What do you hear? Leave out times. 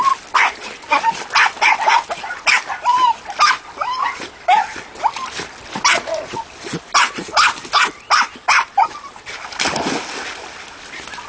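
Jack Russell terriers barking and yipping in quick, irregular runs of sharp barks.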